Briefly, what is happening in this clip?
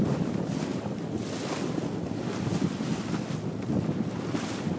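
Wind buffeting the microphone over the rush of water along a sailboat's hull while under sail, swelling and easing in gusts.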